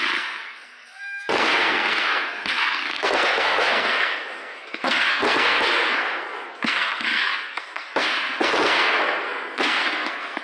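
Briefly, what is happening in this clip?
Consumer fireworks from a multi-shot cake firing in a rapid barrage.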